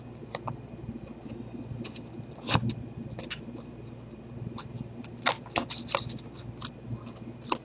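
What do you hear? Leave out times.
Folded paper hexaflexagon being flexed by hand: irregular crinkling and crackling of the paper as it is folded and turned, over a steady low hum.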